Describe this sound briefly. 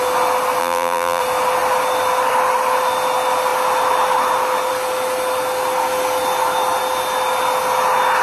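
Aldmfront cordless handheld ULV sprayer's electric fan motor running at full speed with a steady whine and rushing air from the nozzle.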